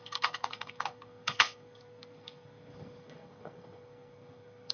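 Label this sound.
keyboard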